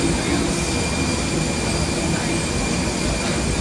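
Steady low rumble of a parked airliner heard at its boarding door, with faint murmuring voices of passengers.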